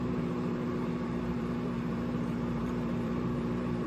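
RCA countertop microwave oven running, a steady hum.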